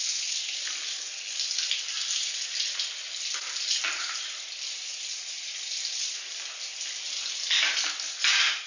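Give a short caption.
Water running from a wall tap, splashing onto a cardboard model car and the tiled floor below.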